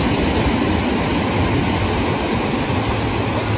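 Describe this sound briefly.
Ocean surf breaking and washing up a sandy beach: a steady rushing noise with a low rumble.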